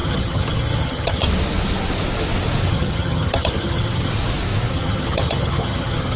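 Computer mouse button clicked three times, about two seconds apart. Each click is a quick pair of ticks, the press and then the release.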